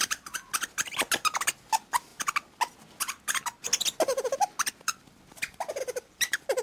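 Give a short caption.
Lemur calling in rapid, high-pitched squeaky chirps that come in quick clicking runs, broken by short pauses, with a few lower, shorter calls mixed in.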